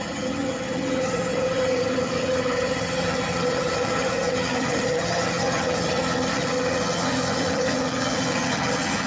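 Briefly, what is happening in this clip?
Hino 500 diesel dump truck laden with coal driving slowly through mud, its engine note holding steady and growing louder as it nears.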